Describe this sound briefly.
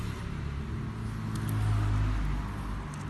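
Teac A-6010 reel-to-reel tape deck with its tape transport running.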